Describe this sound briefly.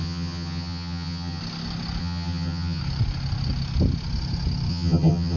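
Chrysler 300C engine idling with a steady, even low hum. Several brief thumps and rustles on the microphone come and go over it.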